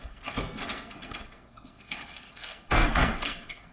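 A door banging shut hard about three seconds in, the loudest sound, after a lighter knock and rattle about half a second in.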